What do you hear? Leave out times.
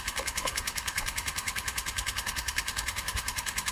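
Engine of a small outrigger fishing boat running steadily.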